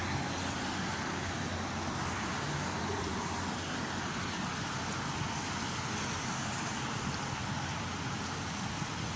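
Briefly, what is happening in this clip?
Steady city traffic noise: a continuous wash of passing cars.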